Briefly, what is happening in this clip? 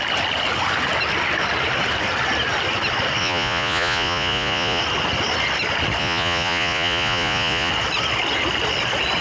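Floodwater rushing steadily across a road washed out by heavy rain, with a constant high-pitched drone over the water.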